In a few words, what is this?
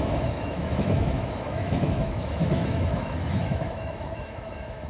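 freight train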